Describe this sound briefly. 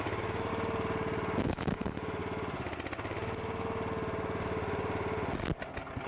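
The Burro walkie forklift's engine runs steadily while its hydraulics work a 3,000 lb pallet at the machine's rated load, the engine note shifting several times as the load comes on and off.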